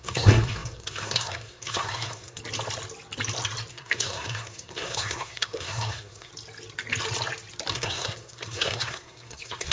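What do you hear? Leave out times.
Tap water running into a sink with repeated splashing as water is scooped up and splashed onto the face during face washing.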